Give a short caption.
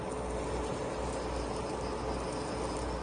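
Steady hum of a running kitchen appliance fan, with a faint steady tone over a low hiss.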